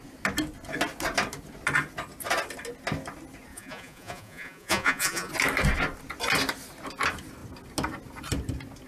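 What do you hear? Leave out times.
Hands handling power-supply cables and plugging in the rear case fan's lead inside a PC case.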